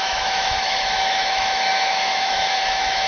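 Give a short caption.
Conair hand-held hair dryer running steadily, blowing on fresh airbrush paint to dry it, with a steady high whine over the rush of air.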